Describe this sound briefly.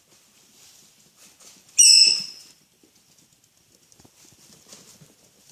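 Chihuahua puppies' claws ticking faintly on a laminate floor as they trot about.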